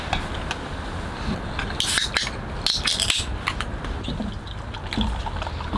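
Eating utensils and food containers being handled at a table: small clicks of chopsticks against dishes and two short rustling bursts, over a steady background hiss.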